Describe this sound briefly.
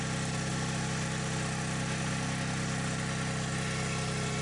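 Case 1816C skid steer's engine running steadily with an even, unchanging hum, heard close up from inside the drive chain compartment.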